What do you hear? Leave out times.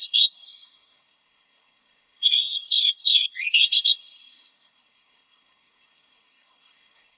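Female oriental magpie-robin calling.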